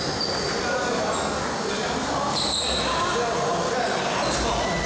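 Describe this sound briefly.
Celluloid-type table tennis balls ticking off rubber paddles and the table tops, irregular overlapping rallies from several tables in a large hall, over a steady murmur of voices.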